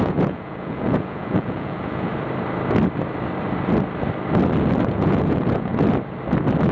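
Wind buffeting the microphone of a camera on a moving motorcycle at road speed, coming in repeated gusts over the steady running of the motorcycle's engine.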